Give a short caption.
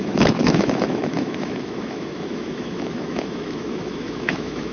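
Road and traffic noise heard from a bicycle riding through city streets.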